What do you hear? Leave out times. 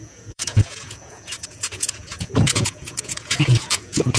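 Hard-boiled eggs being cracked and peeled by hand over a basin of water.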